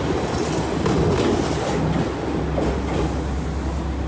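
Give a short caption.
JR Kyushu 817 series electric train running close past along the platform.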